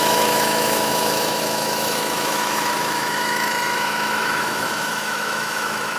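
Small ride-on tractor's engine running steadily under a hiss from its mounted brush sweeping the rubber-crumb artificial turf. Both fade slowly as the tractor moves away.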